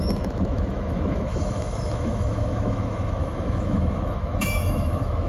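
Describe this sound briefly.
SNCF BB 75000-class diesel-electric locomotive running past at low speed, its diesel engine giving a steady low drone.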